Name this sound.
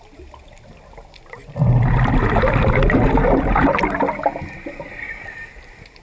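breath bubbles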